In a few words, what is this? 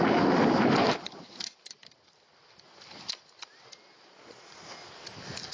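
wind noise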